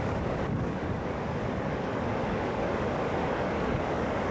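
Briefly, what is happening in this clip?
Floodwater spilling from Allatoona Dam's open spillway gates and churning in the tailwater below: a loud, steady rush of water.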